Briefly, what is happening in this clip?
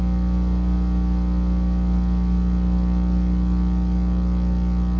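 Steady electrical hum with a buzzy edge, mains hum carried on the recording's audio track.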